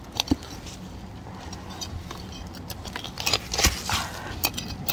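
Hand trowel and fingers working garden soil: a couple of short scrapes about half a second in, then a run of gritty scraping and crunching over the last two seconds.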